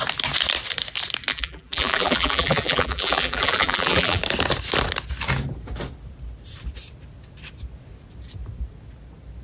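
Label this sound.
foil wrapper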